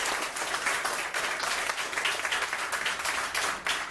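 Audience applauding: many hands clapping in a dense patter that thins to scattered single claps near the end.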